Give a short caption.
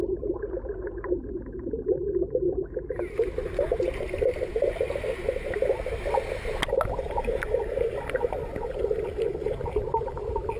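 Muffled underwater sound from a camera held below the sea surface: gurgling water and bubbles with a constant patter of small clicks and crackles.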